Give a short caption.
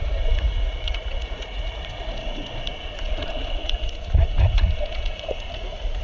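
Muffled underwater water noise as heard by a camera in a waterproof housing: gurgling and sloshing, with several short low thumps.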